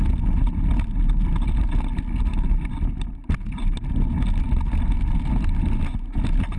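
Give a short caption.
Mountain bike descending a dry dirt trail at speed, recorded close on an action camera: a steady loud rush of wind over the camera mixed with the rumble of the tyres on the dirt. It dips briefly a few times.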